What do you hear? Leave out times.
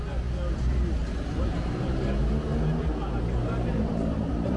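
Busy city-street traffic: car and motorcycle engines running and passing, mixed with the chatter of a crowd.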